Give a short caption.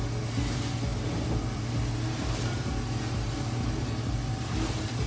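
Boat engine running steadily at cruising speed, a constant low drone, with water rushing past the hull as it runs through choppy waves.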